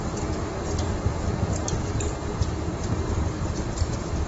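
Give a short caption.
Wood fire burning on a fireplace grate.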